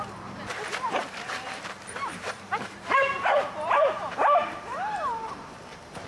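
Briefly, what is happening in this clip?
Dog barking at intervals.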